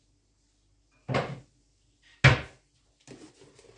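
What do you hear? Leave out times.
Kitchen handling noises: a series of separate knocks and thuds as things are moved and set down.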